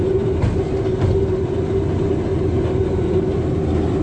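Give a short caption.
Rail bike's steel wheels rolling along the track: a steady rumble and hum.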